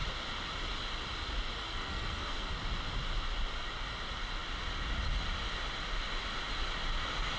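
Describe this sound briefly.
Wind buffeting the microphone in gusts, over a steady wash of sea surf.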